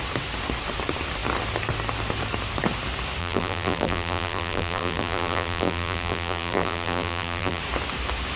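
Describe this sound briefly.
Steady rain falling on leaves and wet pavement, with many separate drops ticking.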